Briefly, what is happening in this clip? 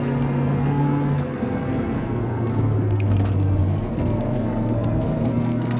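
Car engine heard from inside the cabin while driving.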